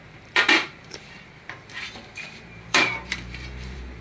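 Metal cookware clanking as a pan lid is lifted off and pots are handled. There are two loud, ringing clanks, one just over half a second in and one about three seconds in, with lighter knocks between them.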